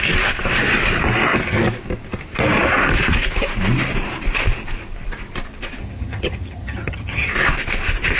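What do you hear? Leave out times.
Two paper plates rubbed and scraped against each other close to a microphone, in repeated sweeping strokes.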